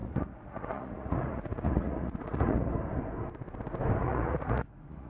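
Jet engine noise from a T-tailed jetliner climbing out after takeoff: a rumbling roar mixed with wind buffeting on the microphone. It cuts off abruptly about four and a half seconds in, leaving a quieter windy rumble.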